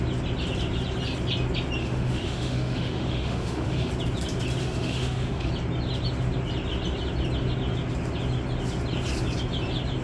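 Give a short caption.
A brood of young chicks peeping, many short high cheeps overlapping without a break, over a steady low hum.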